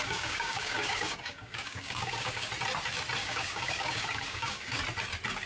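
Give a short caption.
Wire balloon whisk beating a runny egg, sugar and oil batter in a plastic bowl: a quick, even patter of wires through liquid.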